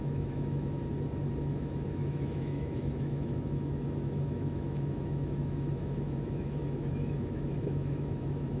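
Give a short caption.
Steady low drone of an airliner cabin in flight: jet engine and airflow noise heard from inside the passenger cabin, with a strong even hum.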